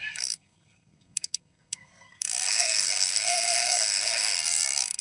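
Spinning reel being cranked to retrieve line, its gears whirring steadily for about three seconds from just before halfway in, then stopping suddenly. A brief burst of cranking comes at the very start, with a few light clicks before the long retrieve.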